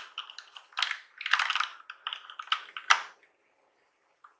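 An Asus ROG Falchion compact mechanical keyboard being handled, its keys and plastic case clicking and clattering in quick clusters for about three seconds, then stopping.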